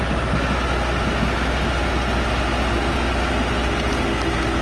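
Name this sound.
truck engine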